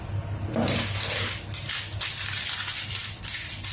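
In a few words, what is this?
seasoning sachet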